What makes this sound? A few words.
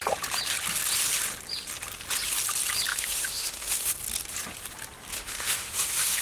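pouring liquid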